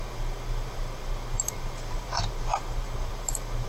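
A few faint computer mouse clicks, about four scattered over a couple of seconds, against near silence.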